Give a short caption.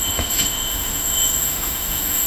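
Steady high-pitched drone of forest insects, with a few sharp clicks.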